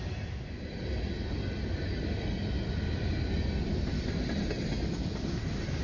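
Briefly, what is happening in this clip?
Empty steel coal hopper cars of a freight train rolling past: a steady rumble of wheels clattering over the rail joints, with a faint high wheel squeal at times.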